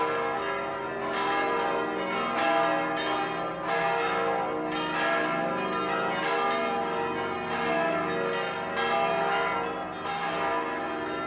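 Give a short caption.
Full peal of a basilica's church bells, all ringing together, strokes overlapping continuously. It is the call to an evening rosary service a quarter of an hour ahead.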